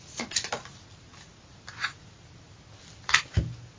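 A few faint, scattered rustles and clicks of tarot cards being handled as a card is drawn from the deck.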